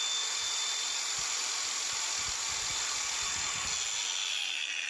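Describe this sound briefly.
Makita 18V cordless angle grinder with a grinding disc fitted, running free at full speed with a steady high whine.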